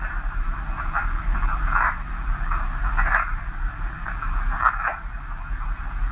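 Narrow, radio-like static with faint, irregular bursts of garbled sound every second or so, over a low steady hum. It is ghost-hunting audio played back or listened to for spirit voices after a question to the spirit.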